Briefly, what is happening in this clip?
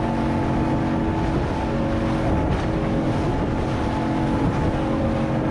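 Outboard engine of a fibreglass centre console boat running at planing speed through chop.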